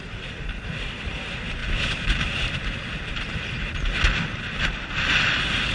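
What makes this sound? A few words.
wind noise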